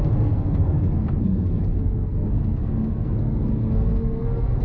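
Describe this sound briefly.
Porsche 911 (997) flat-six engine heard from inside the cabin at racing pace on a track.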